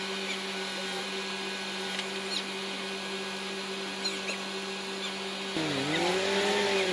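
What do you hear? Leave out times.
Small farm tractor engine running: it idles steadily.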